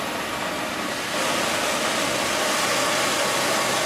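Oxy-fuel cutting torch flame hissing steadily. It grows louder and brighter about a second in as the torch's gas valve is turned up.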